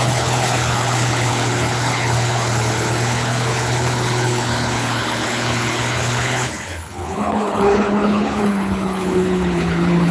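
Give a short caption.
Orange farm tractor's diesel engine working hard under full load as it drags a pulling sled.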